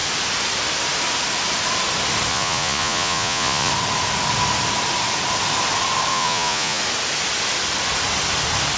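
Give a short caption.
Steady rushing noise of a tall waterfall falling down a forested cliff. A faint, wavering high tone comes and goes several times over it.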